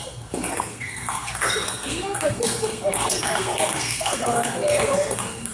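Table tennis balls clicking irregularly off tables and paddles, a scatter of sharp ticks from rallies around the hall.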